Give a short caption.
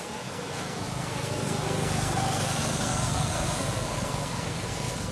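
A motor vehicle going past.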